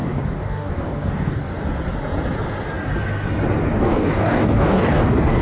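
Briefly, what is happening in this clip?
Excavator's diesel engine running as the boom swings the raised bucket, mixed with heavy wind rumble on the microphone.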